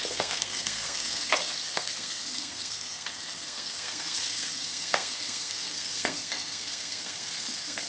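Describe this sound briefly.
Batter-coated cauliflower florets deep-frying in hot oil in a stainless steel kadai, a steady sizzle and bubbling. A metal spoon clinks and scrapes against the pan now and then as the pieces are stirred.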